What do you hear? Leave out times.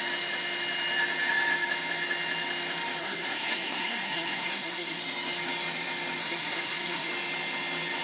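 Bandsaw running and cutting 4x2 softwood timber for bridle joints, a steady machine hum with the blade working through the wood.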